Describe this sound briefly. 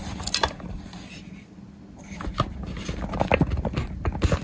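Handling noise from a camera being picked up and turned around.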